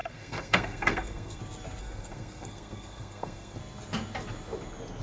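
Several dull knocks and clunks scattered over a steady workshop background, from the rear suspension of a Mercedes W203 being shaken by hand to check for play. The stabilizer bar links turn out to be tight.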